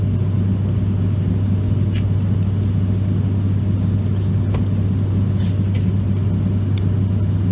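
Cabin drone of an ATR turboprop airliner in flight: a loud, steady low hum from the propellers over constant rumble. A few faint clicks come through it.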